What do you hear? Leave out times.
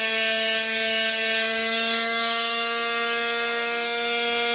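Handheld electric detail sander switched on and running with a steady hum while it smooths the ragged hacksaw-cut end of a brass drain tube.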